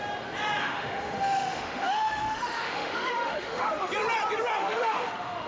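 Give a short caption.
Many voices shouting and yelling from a gym crowd and coaches during a wrestling match, echoing in a large hall, with occasional thuds of the wrestlers on the mat.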